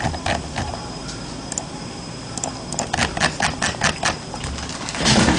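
Computer keyboard typing: a short quiet spell, then a quick run of about eight sharp key clicks about three seconds in.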